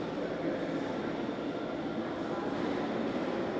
Tate Britain - Stairs Featuring David Tremlett
Recorded halfway up the stairs that feature the David Tremlett artwork. At about 01:45 there is the sound of a helicopter flying overhead. The louder noise towards the end is the sound of a refreshments trolly being wheeled past the entrance to the Queer British Art 1861 - 1967 exhibition. Recorded on a Zoom H2n.